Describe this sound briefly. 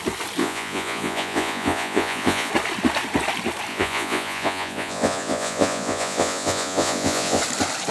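Swimmer's flutter kick splashing at the surface of a pool.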